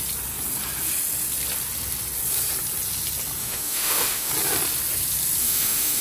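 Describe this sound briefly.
Horse's hooves clip-clopping on paving stones at a walk.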